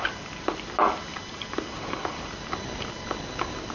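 Close-up mouth sounds of chewing: a scatter of small soft clicks, with one sharper, louder click about half a second in.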